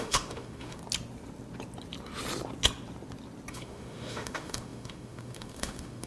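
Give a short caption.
Close-miked chewing of a mouthful of steamed cuttlefish and its roe: irregular wet mouth clicks and smacks.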